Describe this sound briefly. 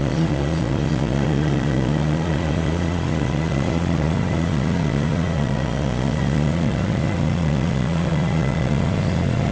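Compact articulated farm loader's engine running steadily under load while pushing a manure scraper blade.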